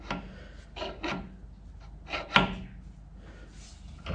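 A metal sleeve being pushed and twisted onto a freshly turned Morse taper in a lathe to check its fit: short scrapes of steel on steel and a few light knocks, the sharpest a little past halfway.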